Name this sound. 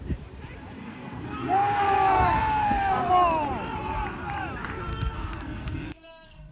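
shouting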